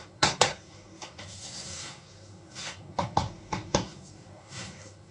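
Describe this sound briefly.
Hands working soft bread dough: scattered small knocks, taps and rustles as a piece of parsley dough is pulled from the bowl, rolled into a ball and set down on a cloth.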